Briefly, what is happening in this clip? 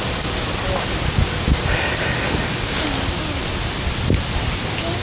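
A pony's hooves and people's footsteps walking slowly on a soft dirt path, over a steady low rumble, with faint voices in the background.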